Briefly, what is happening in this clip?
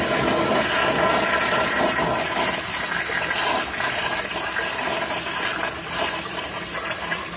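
An American Standard Afwall wall-hung toilet flushing.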